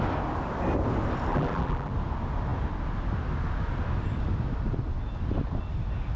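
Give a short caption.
Wind rumbling over a bicycle-mounted camera's microphone while riding in road traffic, with the noise of cars' engines and tyres swelling and fading as vehicles pass.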